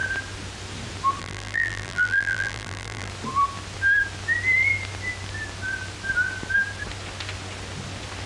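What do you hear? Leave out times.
A man whistling a tune in short, clear notes that step up and down.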